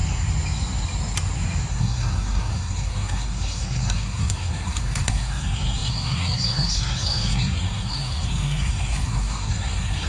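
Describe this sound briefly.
Open-air insect and bird ambience.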